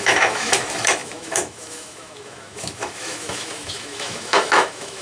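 Sharp clicks and light metallic clinks of small chrome faucet parts and tools being handled at a bathtub faucet, in two quick clusters with a quieter pause between.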